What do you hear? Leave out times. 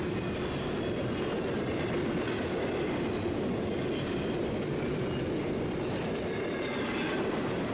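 Intermodal freight train of double-stack container cars and trailer flatcars rolling past: a steady loud rumble of steel wheels on rail with clacking over the rail joints, and faint wheel squeal now and then.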